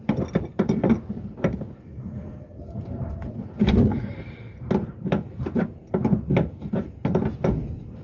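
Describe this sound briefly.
A wrench working the flare nuts on the service valves of a split-type air conditioner's outdoor unit: a run of irregular metallic clicks, clinks and knocks as the nuts are loosened.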